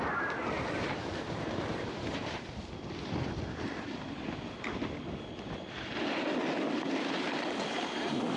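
Snowboard sliding over packed snow, a steady rough scraping mixed with wind buffeting the microphone. The scraping grows louder about six and a half seconds in, as the board slows on arrival at the lift.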